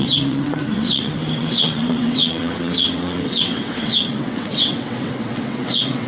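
A bird calling over and over: a short, high, falling chirp repeated evenly about one and a half times a second, over a low steady hum.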